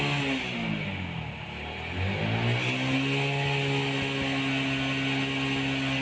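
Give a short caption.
TVS XL 100 BS6 moped's single-cylinder engine being revved.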